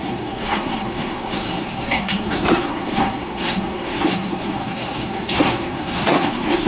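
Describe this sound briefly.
A metal spoon scraping and knocking irregularly against a frying pan while grated coconut and onion are stirred and dry-roasted.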